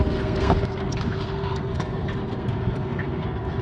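Outboard motor running steadily with a constant hum as the boat is driven along to chase a hooked fish, with wind and water noise over it.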